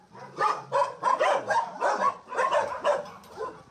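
Dogs barking in quick, irregular succession, short barks one after another from about half a second in, with one more near the end.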